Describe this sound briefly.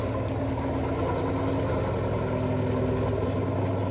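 The 1966 Ford Econoline pickup's 200 cubic-inch inline-six, breathing through a performance header and Flowmaster exhaust, running steadily at low speed as the truck rolls slowly.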